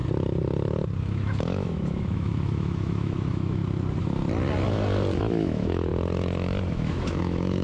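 Motorcycle engines running, with engine pitch swelling and dipping about halfway through.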